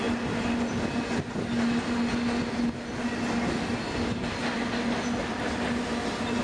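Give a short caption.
Double-stack intermodal freight train's cars rolling past at speed, wheels running on the rails with a constant rumble and a steady droning tone underneath.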